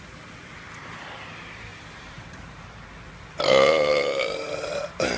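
A man belching loudly about three seconds in: one long burp of about a second and a half, followed by a short second one.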